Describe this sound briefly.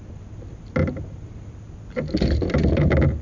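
Knocks and a rapid clattering rattle on a plastic kayak as a small fish is unhooked with pliers, the fish and lure knocking against the hull.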